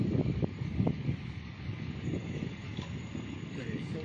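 Wind buffeting the microphone, a fluctuating low rumble.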